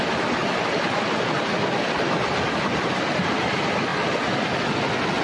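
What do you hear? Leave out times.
Rapids of a shallow, rocky river rushing steadily over stones: a loud, even rush of water.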